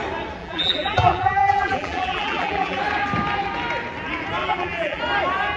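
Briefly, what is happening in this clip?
Indistinct voices of several people talking at once in a gym, with a few dull thumps.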